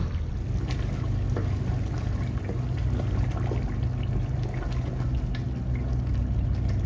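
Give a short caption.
Chicken curry simmering in a metal pot, a wet bubbling and popping, while a wooden spoon stirs yogurt into the sauce. A steady low hum runs underneath.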